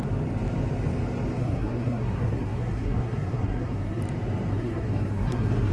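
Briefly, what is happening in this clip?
Glass labware clinking: a glass beaker cover and beakers are lifted, set down and tapped together, giving scattered sharp clinks, most of them in the first two-thirds. A steady low rumble runs underneath.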